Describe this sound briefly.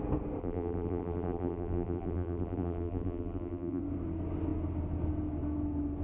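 Running sound of a 201 series electric train's motor car with thyristor chopper control, heard on board.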